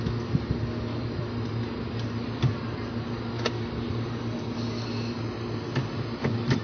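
Steady low machine hum, with a few light clicks and knocks as bottles and drink cartons are handled.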